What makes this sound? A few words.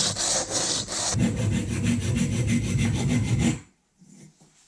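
metal file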